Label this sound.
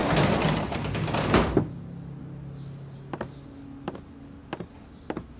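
sliding door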